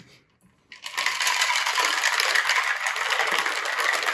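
Ice cubes rattling inside a stainless-steel cocktail shaker as it is shaken. The fast, dense rattle starts about a second in and stops abruptly near the end.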